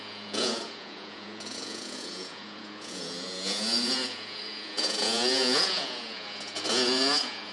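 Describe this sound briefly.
Kawasaki KX65's small two-stroke single-cylinder engine revving as the dirt bike is ridden, its pitch climbing in rising whines and dropping again several times, growing louder and fainter as the bike comes and goes.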